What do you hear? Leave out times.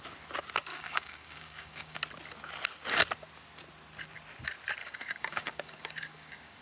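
Toy blister packaging being opened by hand: stiff clear plastic crackling and clicking, and the cardboard backing scraping and tearing.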